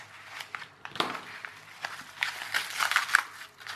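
Plastic bubble-wrap pouch crinkling as it is handled, with irregular crackles that grow busier in the second half.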